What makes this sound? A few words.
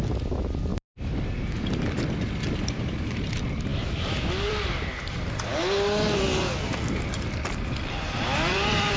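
chainsaw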